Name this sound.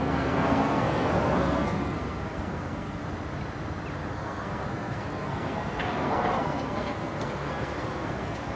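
excavator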